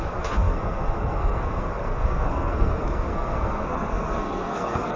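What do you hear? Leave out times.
Steady rush of a stream pouring over riffles and a low weir.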